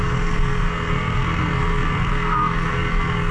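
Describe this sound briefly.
Dirt bike engine running at a steady cruising speed.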